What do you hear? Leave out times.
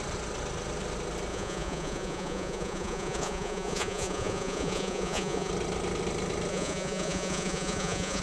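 Ford Focus 1.5 TDCi diesel engine idling steadily.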